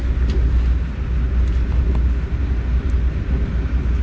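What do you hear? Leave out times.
Suburban electric train in motion, heard from inside the carriage: a steady low rumble of the wheels and running gear. Over it, a faint electric motor whine rises slowly in pitch as the train gathers speed, with occasional sharp clicks.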